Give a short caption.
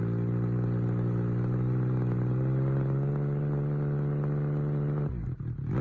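Triumph Sprint ST 1050's inline three-cylinder engine running through an aftermarket Delkevic single round carbon silencer.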